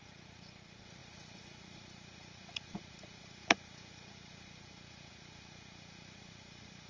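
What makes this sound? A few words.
clicks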